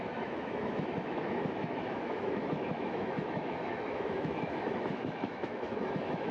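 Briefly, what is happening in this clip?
LHB passenger coaches rolling past close by, their wheels running on the rails with a loud, steady rolling noise.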